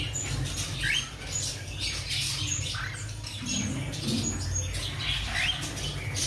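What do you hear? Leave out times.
Cockatiel chick calling: runs of raspy, hissing calls with short rising chirps now and then.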